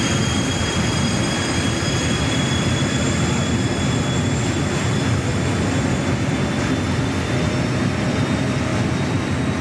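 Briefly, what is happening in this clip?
Freight train of tank wagons, hauled by a BR 230 'Ludmilla' diesel locomotive, rolling steadily past with a continuous low rumble.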